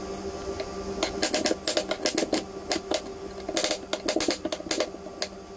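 Kitchen knife chopping on a wooden cutting board: a run of quick, uneven knocks lasting about four seconds, followed near the end by a brief scrape as the blade is dragged across the board.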